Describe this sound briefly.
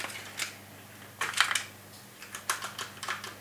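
Irregular plastic clicks and rattles from a Catit Design Senses play rail, a cat's ball-in-track toy, as cats bat the ball around the track. A steady low hum lies underneath.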